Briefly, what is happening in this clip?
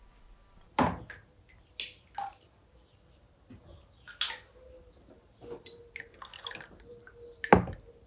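A metal ladle scooping beaten egg from a plastic tub, with a few sharp knocks of ladle on tub and liquid egg splashing and dripping.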